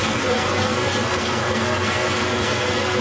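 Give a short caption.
Electric stand mixer running steadily, its wire whisk beating egg whites into meringue: an even motor whir with a constant hum.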